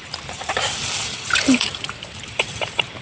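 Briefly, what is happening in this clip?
Water splashing and sloshing in irregular bursts.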